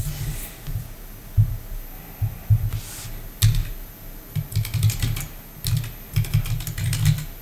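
Typing on a computer keyboard: a run of irregular keystrokes with short pauses between bursts.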